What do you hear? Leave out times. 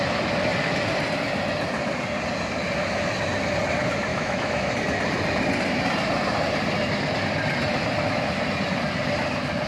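Freight cars of a long train rolling past at track speed: a steady rumble and rail noise from the wheels, with a steady tone running through it.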